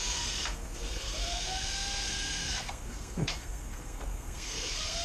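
Cordless battery drill turning a socket on the loosened casing bolts in short runs. Its motor whine rises as it spins up and sags as it slows, because the drill's battery is flat. There are three runs, with a sharp click a little after the middle.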